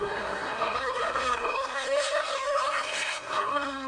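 A 2013 Formula 1 car's V8 and a Yamaha R1M superbike's engine racing together at speed, their high engine notes climbing as they accelerate, with a sudden dip in pitch about three and a half seconds in.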